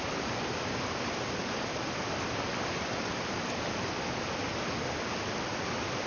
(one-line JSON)
{"title": "ERM fieldwork -mine water pump outlet", "date": "2010-07-04 15:57:00", "description": "water pumped out from an oil shale mine 70+ meters below", "latitude": "59.18", "longitude": "27.32", "timezone": "Europe/Tallinn"}